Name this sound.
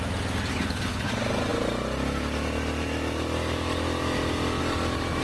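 ATV engine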